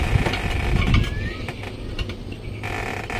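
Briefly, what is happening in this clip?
Scattered light clicks and knocks of metal parts being handled and fitted on a Yamaha 15 hp outboard's lower-unit gearbox.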